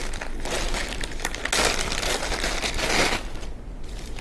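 Clear plastic zip-top bags crinkling and rustling as bagged bead necklaces are handled, in irregular bursts with a sharp crackle about one and a half seconds in.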